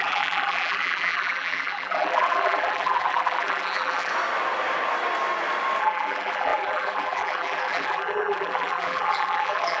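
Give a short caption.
Live basketball game sound in a crowded gym: a steady din of crowd voices and shouts, with a basketball bouncing on the hardwood floor.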